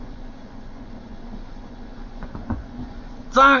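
A steady low hum, with a couple of faint knocks a little past halfway, then a man's voice starting near the end.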